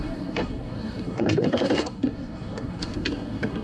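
Landing net holding a redfish being set down and handled on a fiberglass boat deck: a few knocks and rattles, the loudest cluster about one and a half seconds in, over a steady low rumble.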